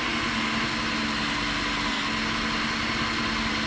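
DeWalt cordless drill running steadily at constant speed, driving a countersink bit into a hole in a steel plate.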